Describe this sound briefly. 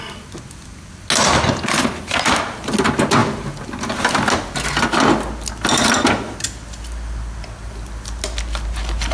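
Metal hand tools clicking and knocking against the steel bolts of a motorcycle brake disc: scattered sharp taps.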